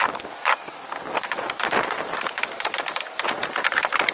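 Hammer knocking on old shed boards: a rapid, irregular run of sharp knocks.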